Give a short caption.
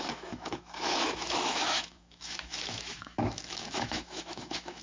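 Tissue paper rustling and crinkling in irregular bursts as a deck of tarot cards is handled and lifted out of its wrapping.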